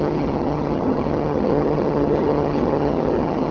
Мичуринский проспект, Москва, Россия - In the subway train